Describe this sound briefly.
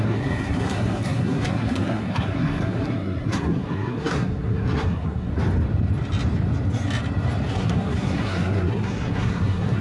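The Ghan's stainless-steel passenger carriages rolling past as the train departs.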